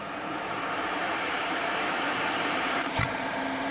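Hot air rework station blowing, a steady rush of air that rises over the first second and then holds. A single sharp click comes about three seconds in.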